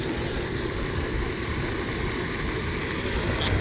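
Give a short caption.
Steady wind and outdoor noise on a body-worn action camera's microphone, with a few light clicks.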